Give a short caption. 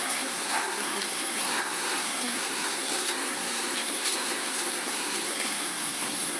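Two-spindle CNC drilling machine running with both drills cutting into metal plate: a steady hum with several held tones under a constant hiss, and a few faint brief clicks.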